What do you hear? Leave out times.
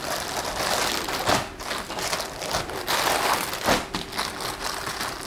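Continuous crinkling and rustling as swimwear and its packaging are handled, with three sharper crackles.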